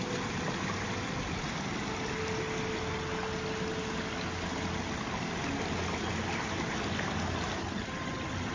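Floodwater running steadily over and through a steel-pipe drain grate.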